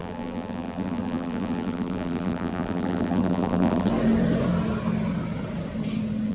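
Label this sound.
engine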